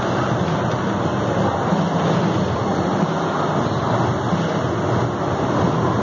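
Air rowing machine's fan flywheel whooshing steadily as it is rowed.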